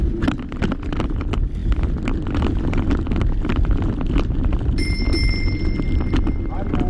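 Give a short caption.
Bicycle being ridden along a city street: heavy low rumble of wind on the microphone and tyres on the road.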